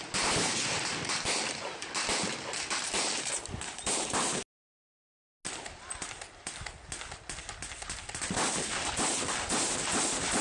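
Rapid gunfire from an AK-47 rifle: a dense run of sharp cracks, then, after the sound cuts out completely for about a second, a steadier string of shots at roughly three to four a second.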